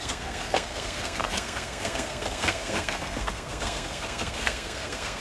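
Hoofed game, red deer and wild boar, running through dry beech leaf litter: irregular crackling and rustling footfalls.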